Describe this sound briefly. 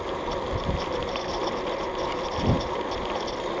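Bicycle rolling along a tarmac path: a steady hum from the tyres and bike, with low wind rumble on the microphone and a few short thumps.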